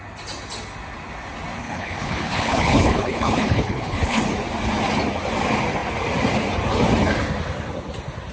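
Electric passenger train running past close by, its wheels and running gear on the rails growing louder, staying loud for several seconds, then fading away.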